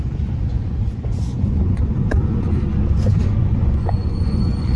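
Steady low rumble of a car's engine and tyres, heard from inside the moving car, with a sharp click a little over two seconds in.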